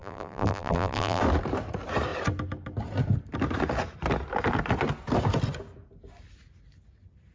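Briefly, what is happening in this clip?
Cardboard and clear plastic packaging of a Funko Pop vinyl figure being handled and opened.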